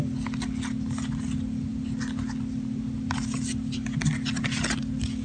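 Trading cards being handled and slid against each other: short, scattered rustles and scrapes of card stock, with two longer slides, one just after three seconds in and one just before five. A steady low hum sits underneath.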